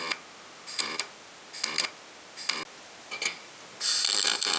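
Arc welding sheet steel in short bursts: five brief crackling, buzzing arcs about every 0.8 s, then a longer, louder weld about a second long near the end.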